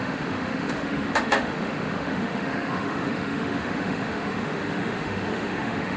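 Steady hum of a street-food kitchen, with two quick sharp clicks close together about one and a half seconds in.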